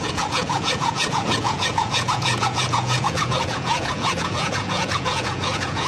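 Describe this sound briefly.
Metal spoon scraping and rubbing round a fine wire-mesh strainer in a quick, steady rhythm, pushing blended raw-mango juice through the mesh.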